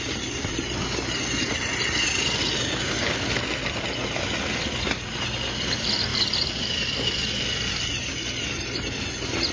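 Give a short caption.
Motorized toy train running.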